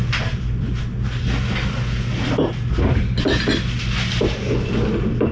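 Glass soda bottles and plastic cups picked up and set down on a tabletop: a handful of knocks and clinks, the sharpest about two seconds in, over a steady low hum.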